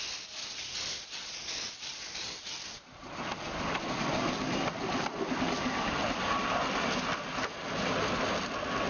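Small 15-inch-gauge steam tank locomotive moving off, with steam hissing from its open cylinder drain cocks. About three seconds in the sound turns louder and lower as the engine runs past close by.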